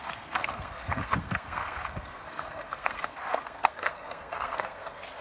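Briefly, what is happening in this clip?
Skateboard wheels rolling on pavement under a riding dog.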